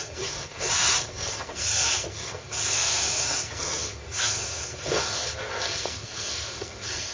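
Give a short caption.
A person blowing up an inflatable Aquamania swim ring by mouth.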